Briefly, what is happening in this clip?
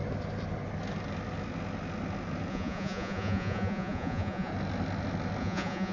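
Argos Value dehumidifier running with a steady mechanical hum.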